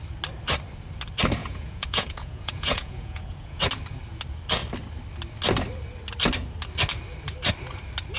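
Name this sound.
fire striker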